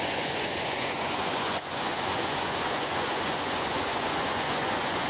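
Mountain waterfall cascade pouring over rocks close by: a steady, loud rush of falling water.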